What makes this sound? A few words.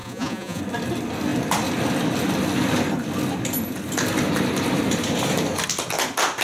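applause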